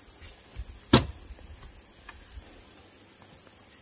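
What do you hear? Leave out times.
A hammer striking a timber beam on a wooden house frame.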